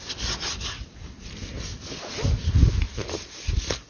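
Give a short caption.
Irregular scraping and rubbing strokes of a hand tool working on wood.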